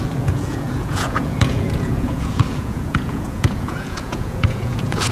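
Sharp knocks repeating about once a second over a low, steady background hum.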